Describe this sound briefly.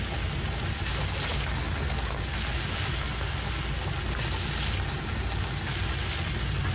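A steady hiss over a low hum.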